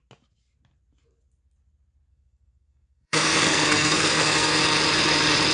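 Countertop blender switched on about two and a half seconds in, its motor running loud and steady as it purées rehydrated red chiles with garlic, salt and soaking water into a thick sauce; it cuts off suddenly at the end. Before it starts there is a light click and otherwise near silence.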